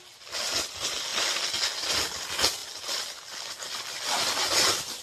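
Tissue paper rustling and crinkling as it is handled and unwrapped by hand, with a few sharp crackles; the sound comes and goes unevenly.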